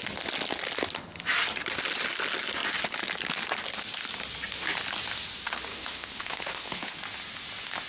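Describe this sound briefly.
Granulated sugar pouring from a plastic bag into a glass jar, a continuous rustling hiss with the bag crinkling and crackling throughout.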